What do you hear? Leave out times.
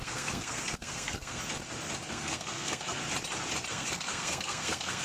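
Full-servo paper bowl forming machine (XZT-150W) running at its production speed of about 150 bowls a minute: a steady mechanical clatter made of rapid, closely spaced clicks.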